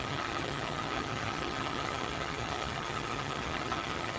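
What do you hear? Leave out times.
A steady machine drone like an idling engine, with a constant high whine running through it at an even level.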